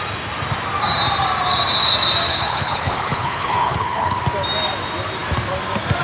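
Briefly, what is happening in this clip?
Busy volleyball tournament hall: a steady din of many voices with sharp hits of volleyballs being struck and bouncing across the courts.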